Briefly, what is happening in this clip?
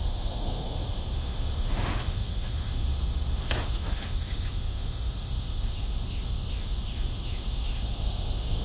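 Steady high-pitched chorus of insects. A few sharp clicks come over it.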